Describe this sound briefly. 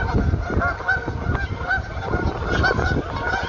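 A flock of Canada geese honking continuously, many overlapping calls at once, over a low rumble.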